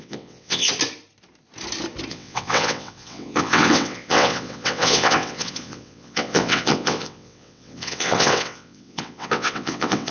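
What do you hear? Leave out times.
Irregular clattering, knocking and clicking of hard plastic parts of a Krups EA8000 espresso machine being handled and pushed into place, such as the drip tray and its grille.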